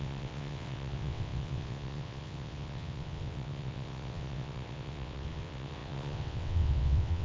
Sound effects > Natural elements and explosions
Wind howling over Reservoir No 2
Storm Henk recorded at the Walthamstow Wetlands reservoirs in January 2024. 57mph wind gusts over large open expanses of water in north east London. Mono recording with a Zoom H5 with a Rode NTG-1. Basic deadcat wind protection, with the microphone pointed away from the wind, shielded by my body. Limited processing including some mild compression of wind distortion; slight boost to LF and HF; normalised to -1dB.
field-recording, storm, water, weather, wind